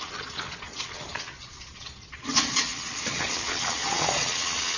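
A spatula stirs chickpeas in a steel bowl with light scattered clicks. About two and a half seconds in, a steady hiss starts suddenly and grows louder: a seasoning of mustard seeds, dried red chillies and curry leaves sizzling in hot oil in a kadai.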